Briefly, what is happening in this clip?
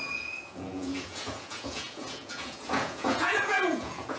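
A dog whining.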